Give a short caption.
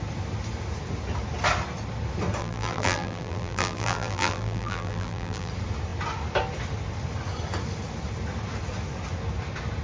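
Pans and utensils clinking and knocking now and then, over a steady low background hum.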